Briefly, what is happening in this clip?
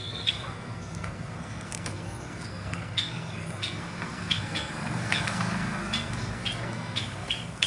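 Cockatiels giving short, high chirps and clicks, scattered irregularly, over a steady low hum.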